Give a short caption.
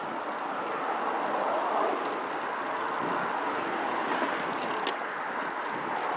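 Steady rush of wind and road noise from a camera riding a road bike at speed, with motor traffic passing on the highway alongside. A few sharp clicks break through now and then.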